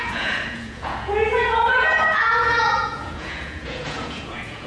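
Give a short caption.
High-pitched voices calling out in alarm in two stretches.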